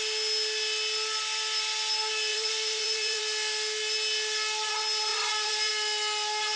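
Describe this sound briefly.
Ryobi S-550 electric sander, converted from 100 V AC to 18 V DC battery power with a rewound armature, sanding a wooden board.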